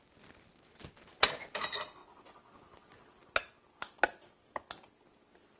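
Scattered light knocks and clicks of a baking pan as hands press and stretch pizza dough in it, about eight in all, the loudest about one and a half seconds in.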